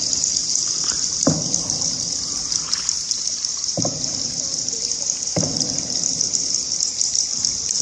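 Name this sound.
paddle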